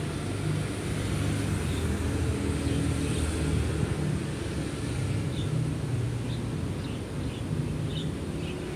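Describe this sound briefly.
Background noise of a busy indoor shopping hall: a steady low rumble.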